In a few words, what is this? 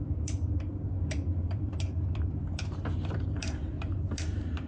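wooden toy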